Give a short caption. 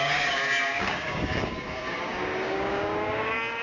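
MotoGP racing motorcycles passing through a corner one after another, engines loud, their pitch falling as they brake and climbing again as they accelerate and shift up out of the bend.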